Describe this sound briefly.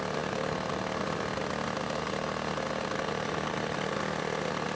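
DLA 56 single-cylinder two-stroke gasoline model-aircraft engine running on a test stand.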